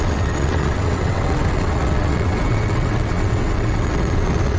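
Quest Kodiak's PT6 turboprop engine running steadily at low power while the plane taxis, a low hum under a faint high turbine whine that drifts slightly in pitch.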